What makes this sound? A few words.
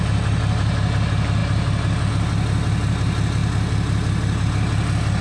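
truck engine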